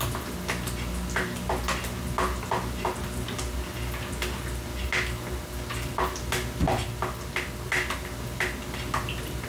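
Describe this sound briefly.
A utensil stirring cheese sauce in a pot, with irregular clicks and knocks against the pot over a steady low hum, as shredded Monterey Jack is worked in and melts.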